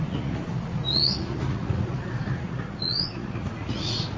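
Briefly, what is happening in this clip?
A small bird chirping repeatedly.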